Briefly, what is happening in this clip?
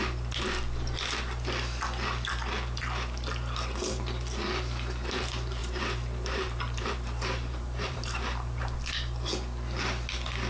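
A person chewing a spoonful after spoonful of crunchy breakfast cereal, a mix of Reese's Puffs and cinnamon-square cereal: a steady run of irregular crisp crunches, some bites sharper and louder than the rest, over a steady low hum.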